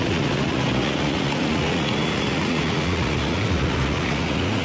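Steady rushing of a waterfall cascading down rocks, with a low rumble underneath.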